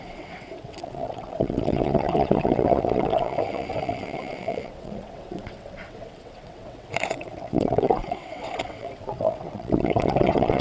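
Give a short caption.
Scuba diver's regulator breathing heard underwater.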